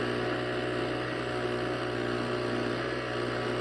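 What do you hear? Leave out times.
The small gasoline engine of a Hudson Little Oscar walk-behind band sawmill running steadily as the band blade cuts along a red oak log: an even hum.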